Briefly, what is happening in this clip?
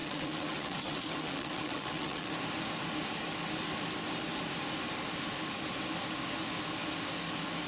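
Steady running noise of an express train on the move, heard from inside.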